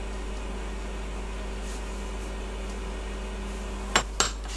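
Steady electrical hum and hiss of an induction hob heating a saucepan of melting butter. Two light clicks a little after four seconds in.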